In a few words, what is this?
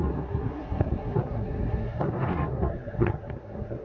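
warning siren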